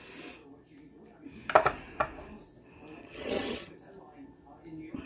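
A metal serving spoon scraping and clinking against a ceramic baking dish and plate, with a couple of sharp clinks a little past one and a half seconds in. An audible breath near three and a half seconds in.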